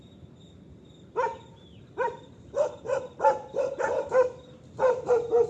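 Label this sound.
dog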